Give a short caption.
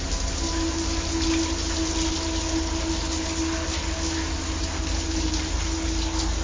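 Shower running, its water spraying steadily.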